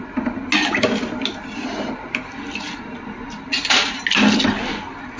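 Soaked rice being tipped from a metal bowl into a large metal pot of boiling water, with splashing and the bowl clattering against the pot several times, once about half a second in and a few times near the end.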